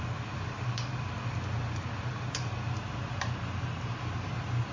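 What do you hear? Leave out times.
Steady low hum under the faint sizzle of butter melting in a nonstick frying pan.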